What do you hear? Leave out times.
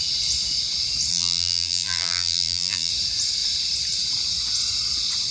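Night-time insect chorus.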